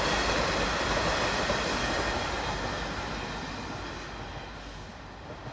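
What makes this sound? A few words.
train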